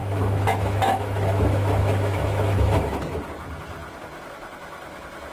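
Predom Polar Westa-85 front-loading washing machine tumbling laundry in its wash cycle: the motor hums steadily with a few light knocks from the drum, then stops about two and a half seconds in as the drum comes to rest for the pause between tumbles.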